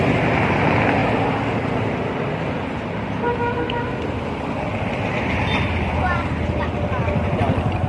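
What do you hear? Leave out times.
Road traffic: a vehicle passes by.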